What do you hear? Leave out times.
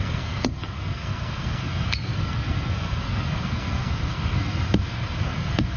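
About ten sharp, irregularly spaced knocks of wood being struck.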